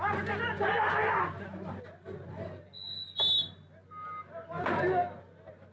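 Voices shouting, then a short, high whistle blast about three seconds in, typical of a kabaddi referee's whistle. Another loud shout follows near the end.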